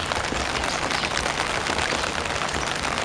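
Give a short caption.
Steady rain, pattering and dripping with many small scattered drop ticks.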